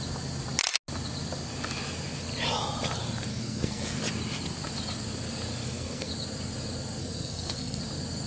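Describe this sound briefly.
Steady outdoor background noise: a low hum with a thin, steady high-pitched drone.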